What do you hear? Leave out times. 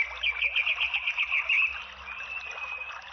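Orange-headed thrush calling in bouts: a run of short repeated notes, a falling phrase, and several trilled, chattering phrases, with pauses between. Under it runs a steady rush of flowing water.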